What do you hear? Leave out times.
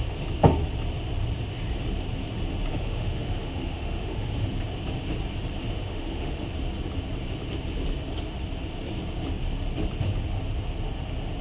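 Steady low rumble of a moving passenger train heard from aboard.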